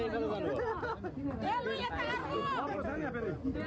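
Several people talking at once: the loud, lively chatter of a small gathering.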